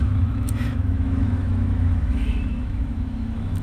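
A steady low engine drone from a motor running nearby, with no change in pitch across the pause.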